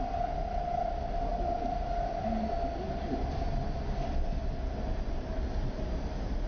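Baltimore Metro Subway train running at speed, heard from inside the car: a steady rumble of wheels on rail with a continuous high whine that softens slightly near the end.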